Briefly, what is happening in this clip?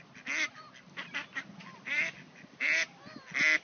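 Mallard ducks quacking: many short, clipped calls in runs.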